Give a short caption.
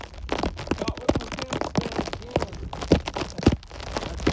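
Dense, irregular crackling and popping on the microphone from a waterproof phone case soaked by falling snow, running throughout.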